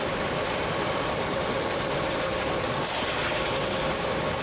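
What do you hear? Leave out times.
Electric drum drain-cleaning machine running steadily, its cable spinning in a clogged floor drain, with a steady hum.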